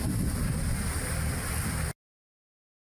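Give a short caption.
Low steady engine rumble of a patrol boat under way, with wind buffeting the microphone and faint voices.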